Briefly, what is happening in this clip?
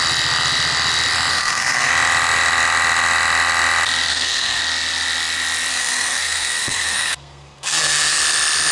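Xiaomi cordless car washer spraying, its pump motor running with a steady high whine over the hiss of the water jet.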